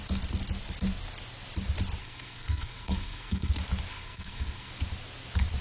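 Typing on a computer keyboard: irregular keystroke clicks in short bursts.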